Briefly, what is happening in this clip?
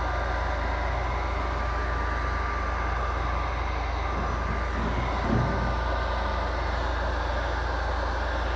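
Electric heat gun running steadily: a constant rush of blown air from its fan with a thin, high, steady whine.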